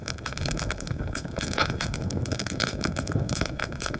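Wood fire crackling: irregular sharp pops and snaps, several a second and uneven in loudness, over a faint low background.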